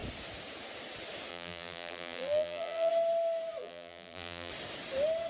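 Roncador waterfall pouring steadily into its pool, with a man's long held cry over it about halfway through, followed by a second, shorter one near the end.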